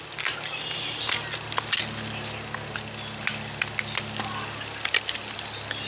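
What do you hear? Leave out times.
Flexcut carving knife blade scraping and prying chips out of the hollow in a round wooden turkey-call base, in sharp, irregular clicks and scratches. A faint steady low hum runs underneath.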